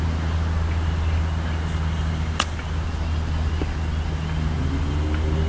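A golf club striking the ball on a short chip shot: one crisp click about two and a half seconds in, over a steady low rumble.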